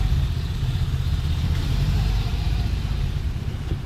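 Small truck's engine idling with a low, steady rumble that fades near the end as the truck is passed.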